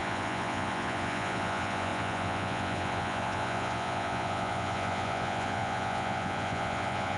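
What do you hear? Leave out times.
Massey Ferguson 385 tractor's diesel engine running steadily under load, driving a wheat thresher, with the thresher's whirring mixed in. A steady whine runs through it, drifting slightly in pitch.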